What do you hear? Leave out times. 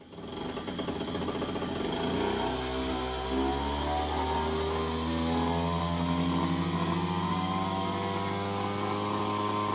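Two-stroke moped engine running hard on a roller dynamometer.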